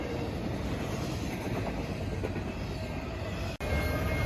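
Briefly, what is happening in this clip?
A freight locomotive's multi-chime air horn sounds in three blasts, the last one long and dropping in pitch as the locomotive passes.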